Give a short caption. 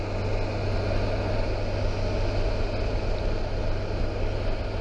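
Kawasaki Versys 1000 SE's inline-four engine running at a steady speed while riding, with an even rush of wind and road noise.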